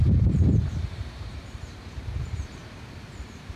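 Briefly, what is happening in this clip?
Wind buffeting a phone's microphone outdoors.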